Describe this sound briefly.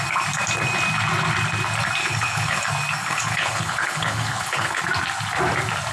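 Malpua batter deep-frying in hot oil in a kadai: a steady low sizzle full of small crackles and pops.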